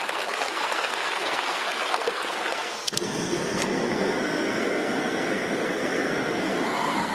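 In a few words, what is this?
stream, camp stove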